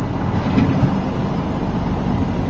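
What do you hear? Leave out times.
Running sound of a 2001 Hino KL-HU2PMEA city bus under way: its diesel engine runs steadily over low road rumble.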